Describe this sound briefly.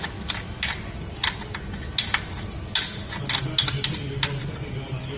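Irregular sharp metallic clicks and taps of hand tools and small engine hardware being handled at the front of the engine. They come in quick clusters separated by short pauses.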